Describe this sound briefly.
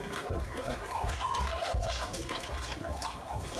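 Adult German Shepherd lapping water from a stainless steel bowl: quick, irregular wet laps and drips.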